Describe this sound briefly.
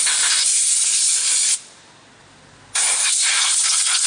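Compressed-air blow gun hissing as it blasts belt dust off a scooter's CVT parts, the clutch bell and variator pulleys.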